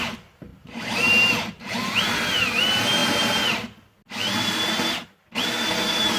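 Power drill boring a hole through a steel plate, run in five bursts with short pauses between. Its motor whine climbs in pitch each time it spins up, and the last run, near the end, is the longest.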